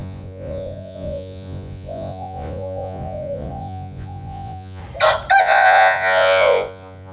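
A rooster crows loudly once, about five seconds in, for just under two seconds. Before it come fainter, long drawn-out calls from other fowl.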